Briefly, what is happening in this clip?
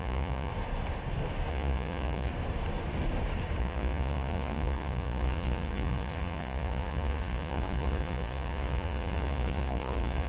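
Passenger train running along the track, heard from inside the carriage.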